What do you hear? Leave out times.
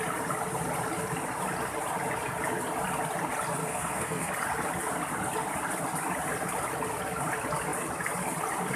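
Mountain stream running over rocks and small cascades: a steady rush of flowing, splashing water.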